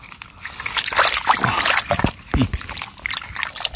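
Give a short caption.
Irregular clicks, knocks and wet squelching thuds of hands working through mud and shallow water.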